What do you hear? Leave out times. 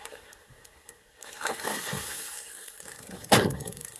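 Fishing reel being worked while a hooked fish is played beside a small boat: mechanical clicking and whirring, with a few sharp knocks.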